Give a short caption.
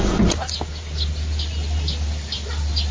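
Low vehicle rumble with a few sharp knocks.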